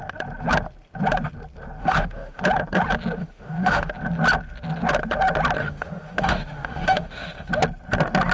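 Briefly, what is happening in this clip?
Underwater sound of a speargun and diving gear being handled, picked up by a camera mounted on the gun.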